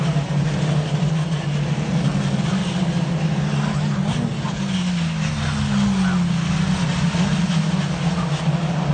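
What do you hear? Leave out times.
MINI Challenge race cars running past and through a corner in a pack, engines revving under a continuous low drone.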